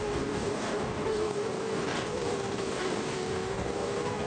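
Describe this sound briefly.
Small camera drone's propellers and motors whining steadily in flight, the pitch drifting slightly.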